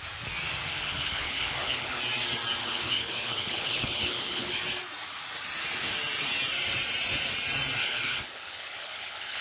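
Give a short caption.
Abrasive rasping and rubbing on a metal brake part clamped in a vise. It runs steadily with a few short breaks.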